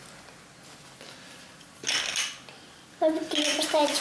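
A short clatter of small plastic lotto chips and cards being handled on the table, about two seconds in. A voice begins near the end.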